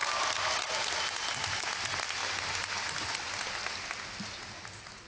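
Audience applauding, the clapping dying away gradually over several seconds.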